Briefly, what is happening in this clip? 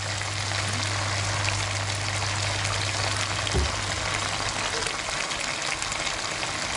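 Food frying in hot oil in a pan: a steady, dense sizzle over a low hum. The sizzle jumps in level a couple of times, as between shots.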